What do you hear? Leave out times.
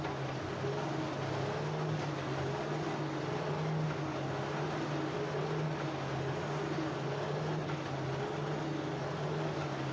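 Forge blower running steadily, forcing air into the solid-fuel forge fire as the work is brought up to welding heat.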